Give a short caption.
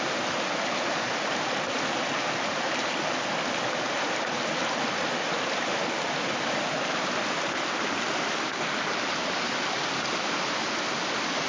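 Shallow river running over stones: a steady rushing of water, with a few faint knocks now and then.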